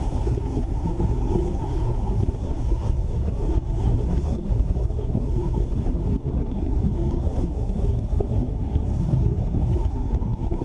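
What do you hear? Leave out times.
Bass boat under way at speed: the outboard motor's steady whine over heavy wind buffeting on the microphone and the rush of water past the hull.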